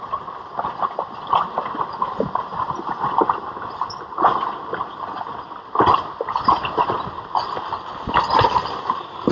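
A horse team and an iron-wheeled covered wagon crossing a shallow, stony creek: irregular knocks and splashes of hooves and wheels in the water, over a steady rush of water.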